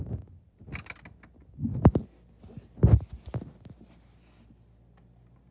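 Hard plastic of a toy playset clacking and knocking as it is handled: a rustle, then three or four sharp knocks, the two loudest about one and a half and two and a half seconds in, before it falls quiet.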